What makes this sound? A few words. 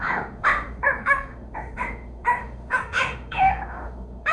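barking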